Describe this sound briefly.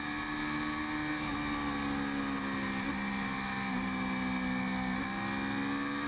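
Motorcycle engine heard from a camera mounted on the bike, running steadily with its pitch rising and falling gently as the throttle changes through curves, over wind and road noise.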